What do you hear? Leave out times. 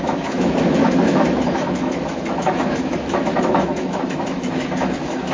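A rail vehicle running along the track, heard from the cab.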